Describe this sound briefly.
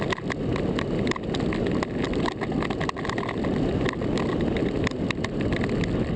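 Iceboat runners rumbling and chattering over hard lake ice at speed, heard through the hull from a camera mounted on the boat: a loud, steady, rough rattle with no letup.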